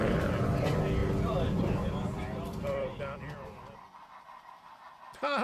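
Running rumble of a moving passenger train heard from aboard, with people's voices over it, fading and cutting off about three and a half seconds in. A man's voice starts near the end.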